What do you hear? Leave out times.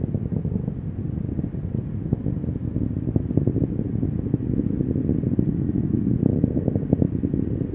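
Low, steady rocket rumble full of crackles from the Falcon 9 first stage's nine Merlin engines firing during ascent.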